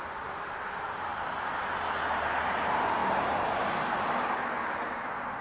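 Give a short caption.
Road traffic passing.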